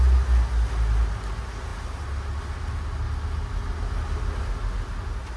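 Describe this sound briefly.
Twin Volvo Penta KAD300 diesel sterndrives running under way at speed, heard from the helm as a deep steady rumble.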